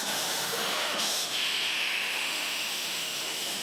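A man hissing long and steadily through his teeth, imitating a vampire recoiling; the hiss grows stronger about one and a half seconds in.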